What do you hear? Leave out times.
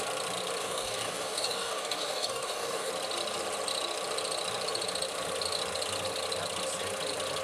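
Benchtop belt-and-disc sander running steadily while a nickel arrowhead is ground against the sanding belt.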